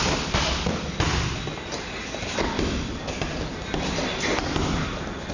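Boxing gloves punching a hanging heavy bag: a series of sharp thuds at uneven intervals, about one a second, sometimes two close together.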